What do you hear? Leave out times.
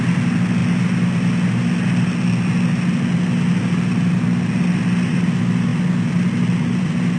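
A steady low hum of background noise with no change in level.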